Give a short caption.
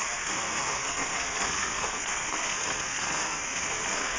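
Small hot-spring waterfall spilling down a rock face and splashing onto gravel.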